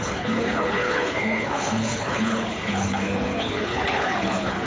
Nachbarschaftshaus Kreuzberg, Berlin - summer party
summer party in the garden of Nachbarschaftshaus (neighbourhood house), people of all ages from the neighbourhood gather here, the building also hosts a kindergarden. (tech: Sony PCM D50 + Primo EM172)
Berlin, Germany, June 2012